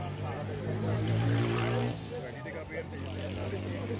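A motorcycle engine running, growing louder about a second in and easing back about two seconds in, with voices talking over it.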